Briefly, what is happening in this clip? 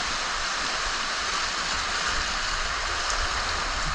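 Steady rush of river whitewater, an even continuous hiss with scattered low bumps underneath.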